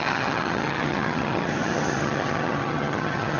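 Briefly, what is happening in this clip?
A steady mechanical hum runs throughout.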